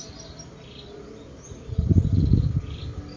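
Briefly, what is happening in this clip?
Handling noises on a workbench: two sharp clicks early.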